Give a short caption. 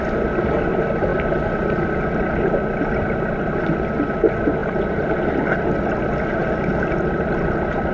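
Underwater sound of a swimming pool picked up by a submerged camera: a steady rushing noise with a constant hum.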